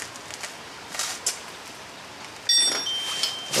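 After a quiet stretch, a single metallic clink of a steel hand tool against metal about two-thirds of the way in, ringing briefly at a high pitch.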